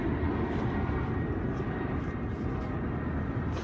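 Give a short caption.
Steady hum of a distant engine, many tones together, slowly fading away, with faint light rustles of strawberry leaves being handled.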